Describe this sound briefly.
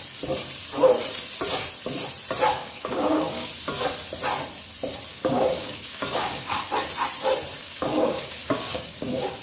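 Diced carrots, minced pork and meatloaf sizzling in oil in a frying pan.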